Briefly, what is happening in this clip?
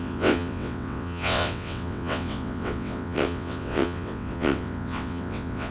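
Crunching bites into a crisp hard-shell taco.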